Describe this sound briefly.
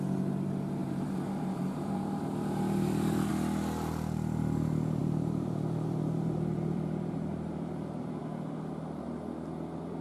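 Heavy Scania truck's diesel engine labouring on a steep climb.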